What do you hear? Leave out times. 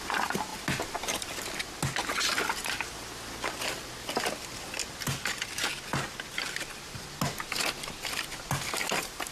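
Split firewood clattering as pieces are pulled from a stacked woodpile and gathered into an armful: a dozen or so irregular sharp wooden knocks.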